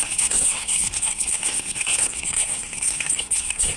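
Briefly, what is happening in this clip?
A hand squishing and mixing thick idli batter with flour, onions and coriander leaves in a plastic bowl: irregular wet squelches and clicks.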